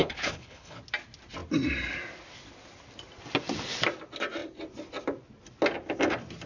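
Hand wrench on a nut at a car's front steering knuckle: repeated short ratcheting clicks and metal-on-metal scraping as the nut is turned in short strokes.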